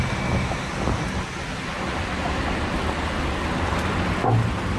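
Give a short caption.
City road traffic: motor vehicles running past with steady engine and tyre noise.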